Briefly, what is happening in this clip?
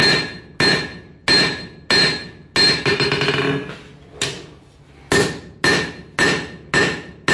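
Steel hammer blows on hot mild steel over an anvil, forging a knife bevel.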